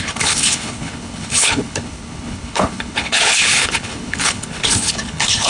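Pages of a handmade junk journal being turned and handled: paper rustling with light ticks and taps, and a couple of soft page-turn swishes.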